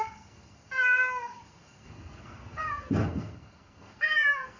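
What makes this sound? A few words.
cat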